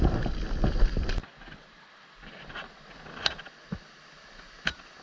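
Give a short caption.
Footsteps crunching on a gravel road.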